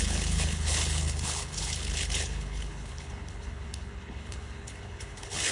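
Crinkling rustle of clothes packed in plastic bags being handled, over a low hum that fades out about halfway through.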